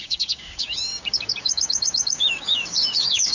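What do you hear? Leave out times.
A dense chorus of many small birds chirping and twittering rapidly, over a steady high-pitched tone.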